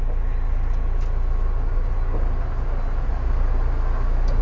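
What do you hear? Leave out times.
Low, steady rumble of a car's engine and cabin as it drives slowly through a flooded street.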